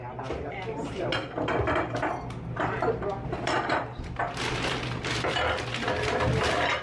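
Kitchen clatter: dishes, containers and utensils clinking and knocking as food is set out, with faint voices underneath.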